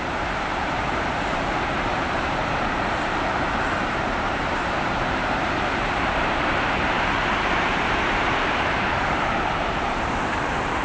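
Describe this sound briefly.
Steady rushing of a whitewater mountain river tumbling over boulders.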